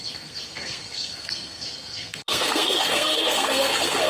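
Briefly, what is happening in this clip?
Outdoor nature ambience: a steady high insect drone with faint regular ticking.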